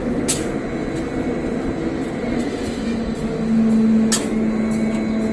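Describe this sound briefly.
Ship's deck crane running as it lowers a bundle of steel rebar into the cargo hold.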